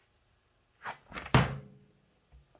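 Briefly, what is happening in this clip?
Metal clutch parts of a Honda Goldwing GL1200 being handled on a workbench.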